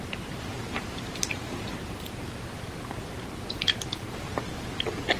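Close-up chewing of a mouthful of red bean porridge: scattered small wet mouth clicks, busiest about three and a half seconds in, over a steady background hiss.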